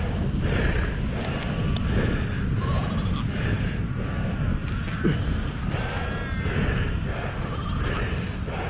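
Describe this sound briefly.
Cape fur seals calling.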